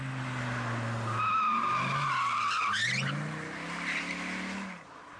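Dodge Viper SRT-10 Roadster's 8.4-litre V10 pulling through a hard corner as the tyres squeal for about a second and a half, the squeal rising in pitch as it ends. The engine then climbs in revs before easing off near the end.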